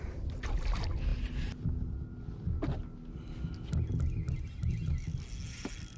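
Scattered knocks, clicks and water sounds on a kayak as a hooked redfish is brought in alongside.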